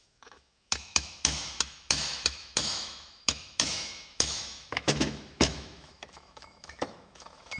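Hammer blows on a punch against the clutch of a Husqvarna 136 chainsaw, driving it round to loosen it with the piston locked: a run of some twenty sharp metallic strikes in uneven groups, each ringing briefly.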